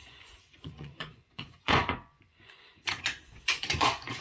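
Irregular wooden knocks and thunks as cabinet panels and boards are handled and set against each other, with two heavier thunks about two seconds in and near the end.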